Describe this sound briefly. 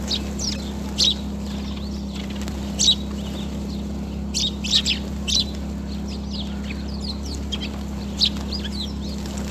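A flock of sparrows chirping in short, sharp, scattered notes, with the wingbeats and occasional low coos of a feral pigeon flapping at a bird feeder, over a steady low background hum.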